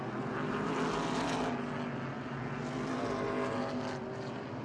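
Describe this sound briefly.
Several oval-track race car engines running at racing speed around a short oval.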